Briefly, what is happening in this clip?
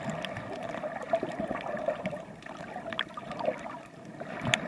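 Sea water sloshing and gurgling around a swimmer's camera, with several sharper bubbly gurgles and splashes.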